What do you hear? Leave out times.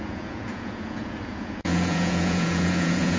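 Great Western Railway Class 165 Turbo diesel multiple unit drawing away from the platform, its underfloor diesel engines running with a low, pulsing drone.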